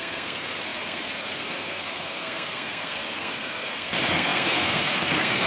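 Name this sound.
waterfall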